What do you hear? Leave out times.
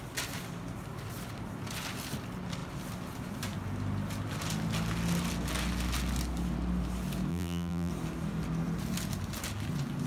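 Crumpled newspaper crackling and rubbing against a car windscreen as the wet glass is wiped.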